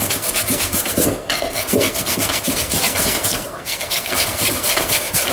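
Raw potatoes being grated by hand on the fine holes of metal graters: two graters at once, a fast run of rasping strokes with a couple of brief pauses.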